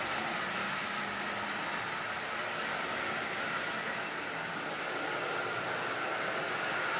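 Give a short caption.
Marx 999 toy steam locomotive pulling Lionel cars around three-rail tinplate track.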